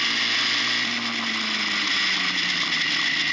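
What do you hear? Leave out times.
Turbocharged 1.4 K-series engine of a Vision V89 clubmans racing car, heard onboard, the revs climbing and dropping sharply several times as it accelerates and changes gear. A steady high whine runs over the engine note.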